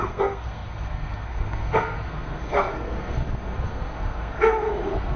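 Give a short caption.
Springer spaniels in kennel runs barking in short separate barks.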